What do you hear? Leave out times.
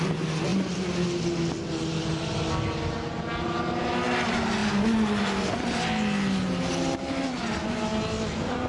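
Formula 3 race car engines running on the circuit, their pitch falling and rising in several sweeps as the cars brake, shift and accelerate.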